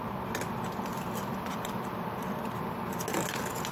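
Hands handling and squeezing a soft foam corn-cob squishy toy: faint rubbing with a few small crackles and clicks in the last second, over a low room hum.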